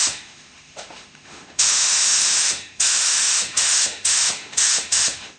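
Paint being sprayed onto a car bumper, a loud hiss in on-off bursts: a few short squirts, a pause, one burst of about a second, then five quick squirts. The hiss cuts off abruptly near the end.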